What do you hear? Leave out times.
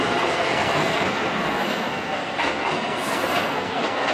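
JR West 227 series 'Urara' electric train pulling away and receding, its sound fading steadily.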